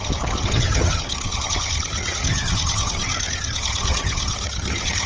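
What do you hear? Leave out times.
Spinning reel being cranked to wind in a ledger line.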